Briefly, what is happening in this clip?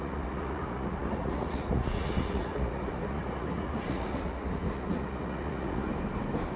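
Amtrak AEM-7 electric locomotive and its passenger coaches rolling past along the station track.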